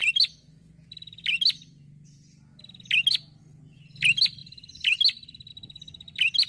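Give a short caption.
Caged prenjak calling.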